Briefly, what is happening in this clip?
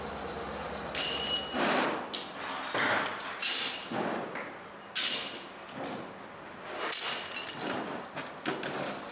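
Metal brake shoe castings clinking and scraping against one another as they are handled and stacked by hand: a string of sharp, ringing metallic clinks at irregular intervals.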